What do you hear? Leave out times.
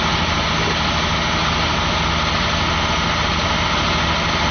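Navistar MaxxForce DT inline-six diesel engine running steadily while a parked forced DPF regeneration heats the exhaust filter.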